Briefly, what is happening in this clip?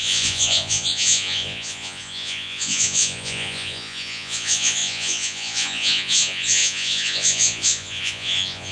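Budgerigars chirping and warbling without pause, a dense stream of short high chirps that swells and fades in loudness.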